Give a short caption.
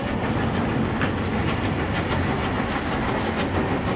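Southern Railway Battle of Britain class steam locomotive 34067 and its carriages running across a viaduct: steady train noise with wheels clicking over rail joints.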